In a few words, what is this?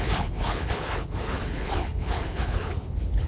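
rag rubbing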